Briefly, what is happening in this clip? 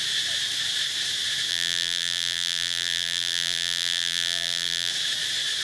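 A steady, high-pitched insect chorus, droning without a break.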